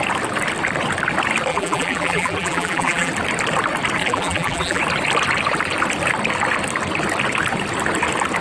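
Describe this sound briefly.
A babbling river: a steady, even rush of running water.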